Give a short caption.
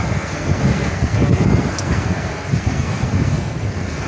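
Wind buffeting the microphone in uneven low gusts, over the rush of a choppy river.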